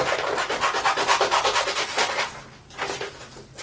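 Scissors cutting through a sheet of paper in a quick, even run of crisp snips. The snipping stops about two seconds in, followed by a few fainter snips and paper rustling.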